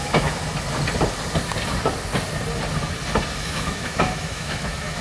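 Steam locomotive moving slowly with its train, steam hissing steadily from the cylinder drain cocks under a low rumble, with irregular sharp clicks and clanks from the wheels on the track and pointwork.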